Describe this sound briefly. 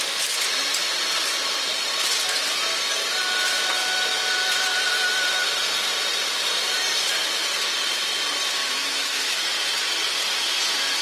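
Steady, loud noise of a busy night-market food stall, with a constant rushing hiss and voices in the background.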